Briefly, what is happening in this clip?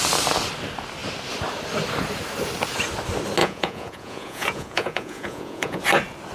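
Vehicle side awning being set up by hand: the fabric rustles and swishes as it is pulled out, with several sharp clicks and knocks from the metal support poles and fittings being handled and locked.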